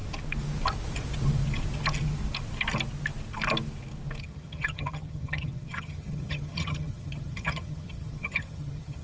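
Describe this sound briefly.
Water slapping and knocking against the hull of a Mini40 RC trimaran, heard through a camera mounted on the boat.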